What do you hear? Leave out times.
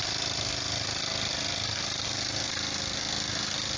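Mamod live-steam roller running steadily, its oscillating cylinder chuffing fast, with the whir of the model lineshaft pulleys it drives by belt.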